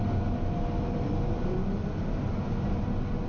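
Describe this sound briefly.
Heavy farm machinery running steadily: a continuous engine drone with a dense low rumble that holds level throughout.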